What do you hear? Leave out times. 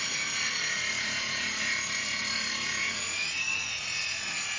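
Electric woodworking power tool cutting wood, running continuously with a high whine that slowly wavers up and down in pitch.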